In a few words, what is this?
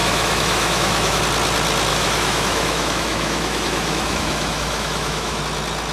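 harvester engine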